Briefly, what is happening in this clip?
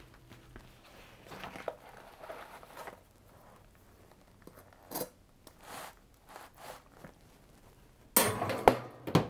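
Metal clanks and knocks from a countertop toaster oven's rack and tray as a cooked pizza is pulled out and handled.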